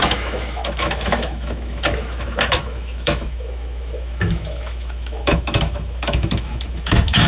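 Scattered clicks and taps of wires being handled in a metal breaker panel, then about seven seconds in, a Milwaukee M18 cordless driver runs for about a second, tightening a breaker terminal screw.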